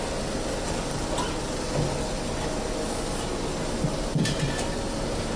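35 mm film projector running with a steady whirring hiss and a faint steady hum, with one sharp knock about four seconds in.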